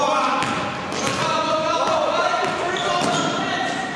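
A basketball being dribbled on a hardwood gym floor, with players' indistinct voices echoing in the large hall.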